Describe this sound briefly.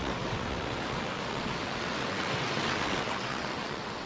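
Sea surf breaking and washing up a sandy beach.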